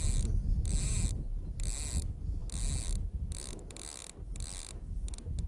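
A fishing reel's ratchet clicker buzzing in repeated short spurts, about two a second, as a fish on its first run pulls line off the reel, thinning to a few single clicks near the end. A low rumble runs underneath.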